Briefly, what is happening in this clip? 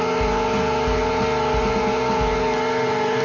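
Commercial mower's engine running steadily at full throttle with the cutting blades engaged, mowing grass, with a constant high whine above the engine note.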